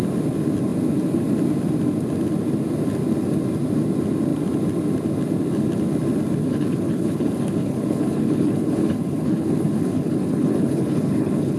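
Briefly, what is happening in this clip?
Steady cabin noise of a Boeing 737-600 climbing after takeoff: its CFM56-7B jet engines and the rushing airflow, heard from inside the passenger cabin as an even, low rumble.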